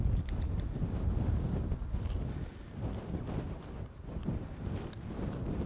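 Wind buffeting the microphone outdoors: an uneven low rumble that swells and drops in gusts.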